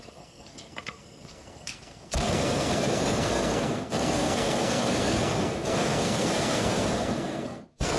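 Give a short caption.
Hot air balloon's propane burner firing.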